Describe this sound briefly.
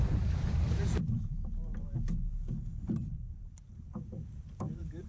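Boat under way on open water.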